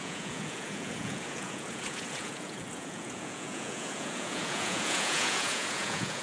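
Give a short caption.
Shallow surf washing around at the water's edge.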